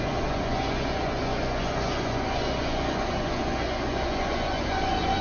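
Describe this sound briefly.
R160 subway train at the platform.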